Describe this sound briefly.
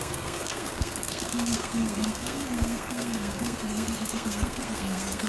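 Steady rain with scattered soft clicks and crackles.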